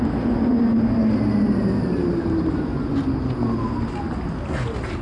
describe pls
Sound effects > Vehicles
11tram tostopkaleva
A tram is slowing down to a full stop in Kaleva, Tampere. At the very end the breaks are squeaking very loudly. Recorded on a Samsung phone.